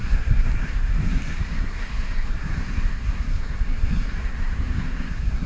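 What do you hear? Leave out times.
Strong wind buffeting the microphone in gusts, over the steady hiss and rush of water streaming along the hull of a Cal 40 sailboat under way.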